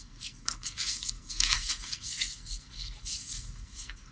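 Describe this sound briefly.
A sheet of 85 g sublimation transfer paper rustling and crinkling in uneven bursts as it is handled and lifted.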